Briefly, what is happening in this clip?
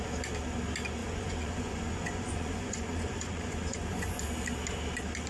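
Wire balloon whisk stirring a thick custard mixture in a glass bowl.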